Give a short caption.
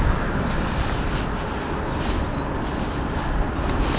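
Wind buffeting the microphone as a steady low rumble.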